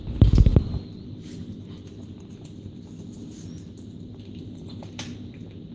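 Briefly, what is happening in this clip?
Oriental Shorthair cats chewing raw chicken necks: wet crunching clicks and low knocks of meat and bone on a wooden floor.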